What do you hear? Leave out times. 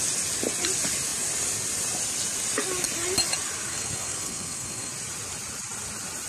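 Raw chicken pieces sizzling as they go into hot oil with fried shallots, green chillies and ginger-garlic paste in a wide metal pan. The sizzle slowly fades.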